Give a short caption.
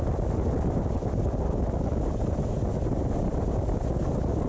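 Steady road and wind noise from a car driving along, an even low rumble with no changes.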